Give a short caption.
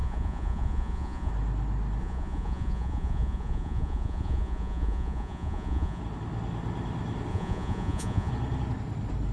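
Semi truck's diesel engine and cab noise while pulling away and driving slowly: a steady, loud low rumble.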